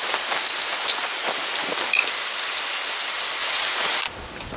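Light scraping and scratching with many small irregular clicks from hand work against a painted steel roof rib inside a bare van. A sharp click comes about four seconds in, and then the background noise drops away.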